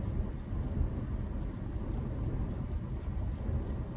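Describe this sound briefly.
Steady low road and tyre rumble inside the cabin of a car driving along a highway.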